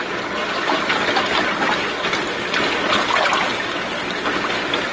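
Water running steadily in an aquaponics tilapia tank, with short splashes a few times as feeding tilapia break the surface.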